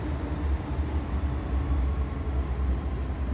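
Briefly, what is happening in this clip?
Interior running noise of an MTR M-Train electric multiple unit pulling into a station: a steady low rumble of wheels on track.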